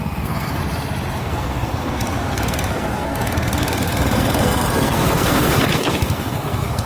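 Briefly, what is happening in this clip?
Small go-kart engines running on the track, a steady buzzing hum.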